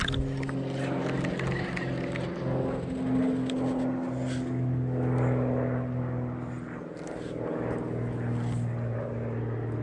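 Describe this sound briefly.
A steady engine drone whose pitch drops in steps over the half-minute.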